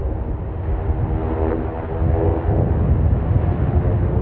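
Propeller engines of a four-plane warbird formation droning overhead during an aerobatic smoke pass, with the pitch bending about two seconds in as the planes move past.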